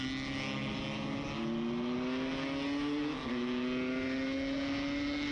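Yamaha RX-King 135 cc two-stroke single-cylinder motorcycle engine pulling under way. Its pitch climbs steadily, drops briefly about three seconds in as at a gear change, then climbs again.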